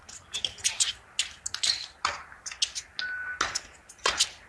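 Tennis rally on a hard court: a series of sharp pops from racket strikes and ball bounces, the loudest about two seconds and four seconds in.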